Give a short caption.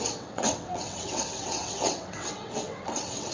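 Spoon stirring and scraping damp granulated sugar around a steel kadhai, with irregular gritty scrapes and clinks against the metal as the sugar and water are heated to melt for caramel.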